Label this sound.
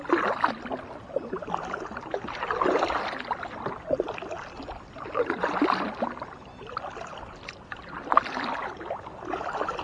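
kayak paddle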